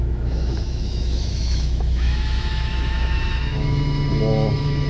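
Fishing boat's engine running with a steady low hum, joined about two seconds in by a steady mechanical whine that holds its pitch to the end.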